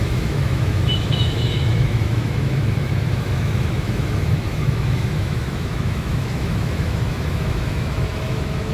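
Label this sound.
traffic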